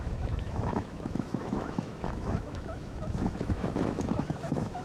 from the footbridge over frozen little river